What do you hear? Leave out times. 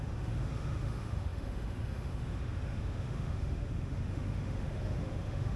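Motorbike riding through city traffic: engine and road noise with a heavy, steady low rumble, picked up by a chest-worn action camera's microphone.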